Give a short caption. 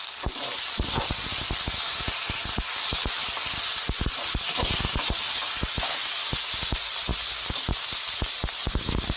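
Sliced chicken breast with onion and garlic sizzling in hot oil in a pan, with a wooden spatula scraping and knocking against the pan as it is stirred.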